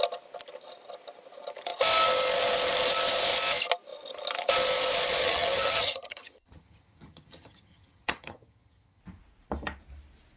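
Benchtop bandsaw cutting through a thick softwood block in two loud passes of about two seconds each, with a steady tone from the running saw throughout. About six and a half seconds in it gives way to quiet handling, with two light knocks of the cut-out wooden piece on a workbench.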